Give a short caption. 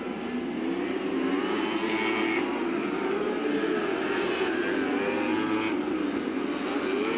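Lightning sprint car engines racing on a dirt oval, several engine notes rising and falling in pitch together as the cars run through the turns.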